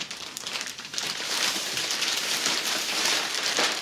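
Clear plastic bag crinkling and rustling as a chessboard is slid out of it and the bag is pulled away, getting louder about one and a half seconds in.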